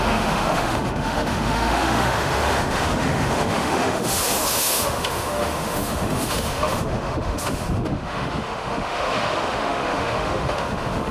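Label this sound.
truck engine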